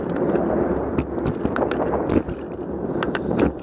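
Bicycle rolling along a paved path, heard from a bike-mounted camera: steady wind on the microphone and tyre noise, with several sharp clicks and rattles.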